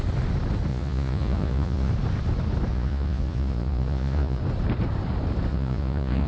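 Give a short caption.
Steady, loud wind buffeting the microphone while travelling, a dense low rumble with no letup.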